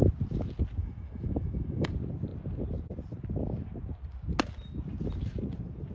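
Three sharp cracks of baseballs striking, about two and a half seconds apart, during catcher drills, over a low rumble.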